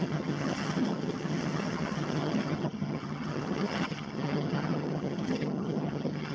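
Strong wind buffeting the microphone over the steady rush and slap of choppy water against the hull of a Hobie sailing trimaran moving fast in heavy wind.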